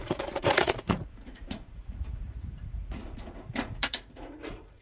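Hollow plastic knocks and clicks of a portable two-burner camping stove being handled and set down on a boat deck, a cluster of them in the first second and another about four seconds in.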